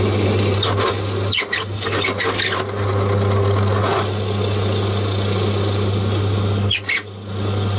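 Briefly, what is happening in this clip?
Scattered light knocks and taps.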